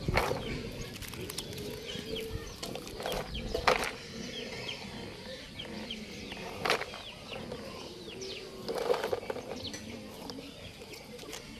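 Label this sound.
stones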